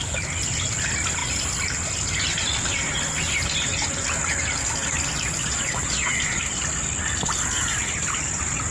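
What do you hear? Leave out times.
Countryside ambience over open fields: a steady high-pitched drone with many scattered bird chirps and a faint low hum beneath.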